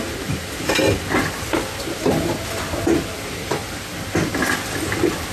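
Light, irregular clinks and knocks of pots and utensils being handled, about ten in all, over faint sizzling from a frying pan.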